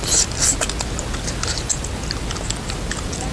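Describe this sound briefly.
Close-miked eating by hand: wet chewing and lip smacks, and oily curry rice and goat head meat squelching and crackling as fingers pull it apart, with scattered sharp clicks.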